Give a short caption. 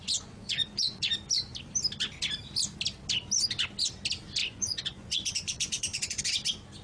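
Long-tailed shrike (pentet/cendet) singing a fast, continuous run of sharp, varied high notes broken by short buzzy rattles.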